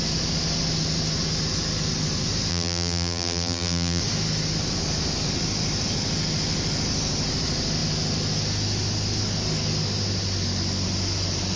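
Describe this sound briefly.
Van's RV light aircraft's piston engine and propeller running steadily in flight, heard inside the cockpit with loud wind hiss over the canopy.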